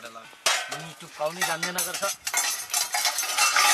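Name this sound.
dishes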